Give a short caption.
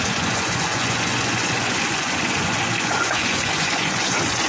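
Thick masala paste sizzling as it fries in an aluminium pressure cooker while a wooden spatula stirs it.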